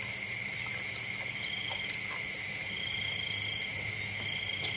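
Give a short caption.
Night chorus of insects and frogs: a steady high-pitched trill.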